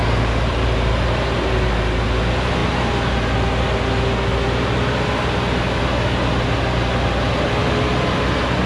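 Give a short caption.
Truck's diesel engine running steadily as the truck crawls up a dirt forest track, a constant drone with a slightly wavering pitch and no breaks.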